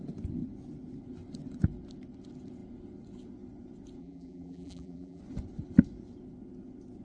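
Sulcata tortoises biting and tearing at a hibiscus flower, with faint crackling and small clicks of chewing and of shuffling in dry mulch. Two sharp knocks stand out, one about one and a half seconds in and a louder one about five and a half seconds in.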